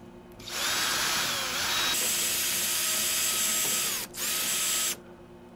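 Cordless drill running as its bit drills out a rivet in a cargo box strut bracket held in locking pliers. It runs steadily for about three and a half seconds, stops briefly, then runs again for under a second.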